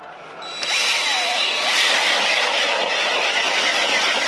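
Power ice auger boring a hole through clear lake ice, a steady grinding that starts suddenly about a second in.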